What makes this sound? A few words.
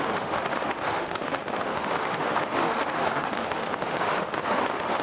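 wind and waves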